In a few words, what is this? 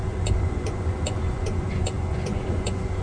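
turn signal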